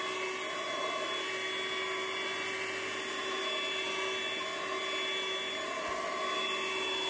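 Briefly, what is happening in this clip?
Audew handheld 12-volt wet and dry car vacuum running with a steady motor whine as its nozzle is worked over the car's floor carpet.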